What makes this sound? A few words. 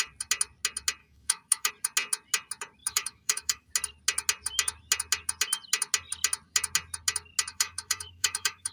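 toy car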